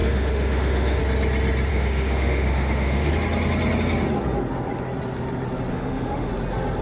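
Heavy engine running steadily, with a strong low hum that weakens and changes character about four seconds in, as a forklift carries a heavy load toward a flatbed trailer.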